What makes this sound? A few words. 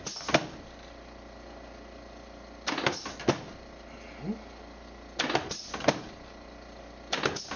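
chiropractic adjustment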